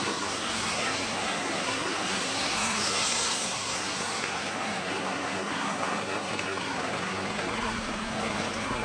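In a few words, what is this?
turboprop aircraft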